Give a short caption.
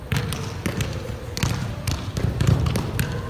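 Soccer ball being juggled: a run of irregular dull thumps as foot, thigh and head touches keep the regular-size ball in the air.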